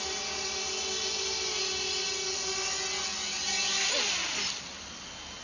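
Sharp 250 racing quadcopter's brushless motors and propellers buzzing steadily as it hovers low and sets down to land. The sound swells briefly about four seconds in, then cuts off just before five seconds as the motors stop after touchdown.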